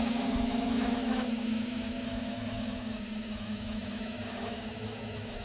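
Hexacopter's six electric motors and propellers humming steadily in flight overhead, the hum easing slightly about halfway through. A thin, steady high-pitched whine sits above it.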